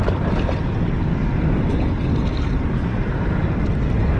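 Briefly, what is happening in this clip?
Wind buffeting the microphone steadily, over water lapping against a small open boat's hull.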